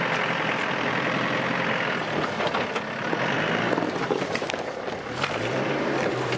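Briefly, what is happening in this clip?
Land Rover Defender's engine revving up and down in several swells.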